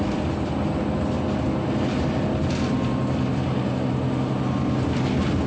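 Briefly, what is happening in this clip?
Cabin sound of a 2007 New Flyer D60LFR articulated diesel bus under way: its Cummins ISM diesel engine and Allison automatic transmission running steadily, with road noise.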